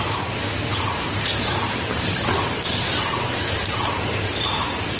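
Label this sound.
chewing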